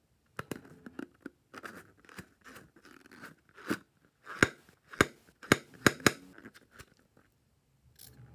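A rubber balloon filled with liquid slime squeezed and kneaded by hand: a run of crinkling rubber squeaks and sharp clicks, loudest about halfway through. Near the end comes a short snip of scissors cutting the balloon's neck.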